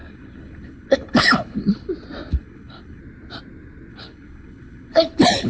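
A person sneezing twice, about four seconds apart, each a sharp burst with the second the loudest, and a few short, quieter sounds between them.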